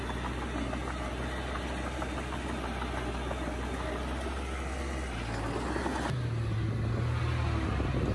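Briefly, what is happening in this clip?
Heavy diesel engine of an earthmoving machine running under load.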